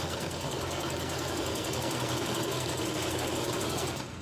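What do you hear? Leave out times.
Sewing machine stitching a seam through fabric in three runs.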